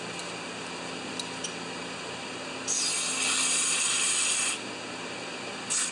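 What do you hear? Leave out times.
Aerosol choke-and-carb cleaner sprayed through its red extension straw into the passages of a small-engine carburetor to flush them clear.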